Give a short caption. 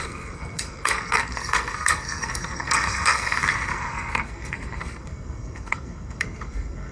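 Die-cast model car being handled.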